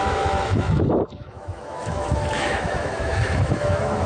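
Wind buffeting a camera's built-in microphone, with faint steady tones under it. The sound cuts out abruptly about a second in, then builds back gradually.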